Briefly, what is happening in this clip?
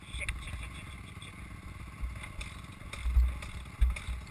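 Dirt bike engine running along a rough trail, heard through a helmet-mounted camera with many irregular low thumps from the bumps and buffeting.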